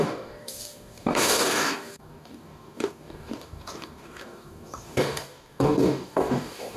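Objects being handled on a countertop: a few short bursts of rustling and scraping, with light clicks and small scratches in between and the busiest stretch near the end.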